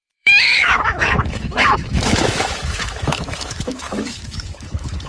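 Two cats in a face-off, yowling and growling at each other. The loudest, wavering cry starts about half a second in, and the rougher sounds fade lower after it.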